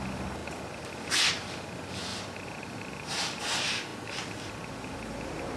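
A man's sharp sniff through the nose about a second in, followed by a few softer, brief brushing and handling sounds as a brush is worked in a can of tyre bead sealer, over a low steady hum.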